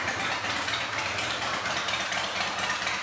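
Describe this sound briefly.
The Twin Cam 88B V-twin of a 2002 Harley-Davidson Night Train idling steadily through Rinehart aftermarket exhaust pipes.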